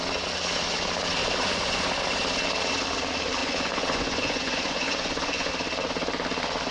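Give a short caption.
Black Hawk twin-turbine helicopter flying close, its rotor chopping over a dense engine noise that grows steadily louder as it nears.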